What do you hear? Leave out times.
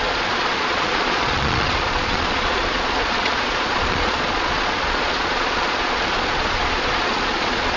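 Steady background hiss with a faint steady hum: the room noise of an open microphone, unchanged throughout.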